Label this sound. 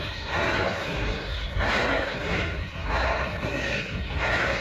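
breathing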